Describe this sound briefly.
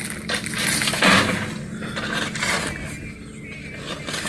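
Irregular crunching and scraping on dry, gravelly soil.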